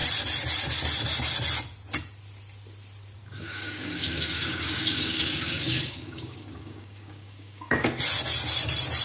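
Tap water running into a sink in three spells of two to three seconds each, with short pauses between.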